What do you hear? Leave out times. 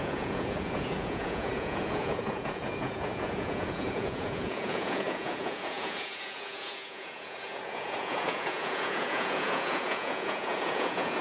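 Freight train cars rolling past on the track, wheels clattering steadily, with a steady tone running through the noise.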